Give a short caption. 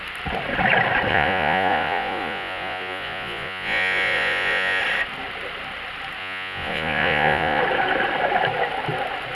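Scuba diver breathing through a regulator underwater: slow, even breaths, each a short hiss of air drawn through the regulator alternating with the gurgling rush of exhaled bubbles, about four breaths in all.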